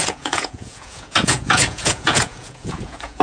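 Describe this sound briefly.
Jack plane shaving the face of a wide board by hand.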